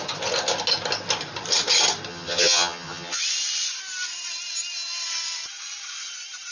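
Angle grinder with a thin cutoff wheel cutting into a bar of O1 tool steel clamped in a vise: a steady, high-pitched grinding hiss that starts abruptly about a third of the way in. Before it, a few irregular knocks and scrapes.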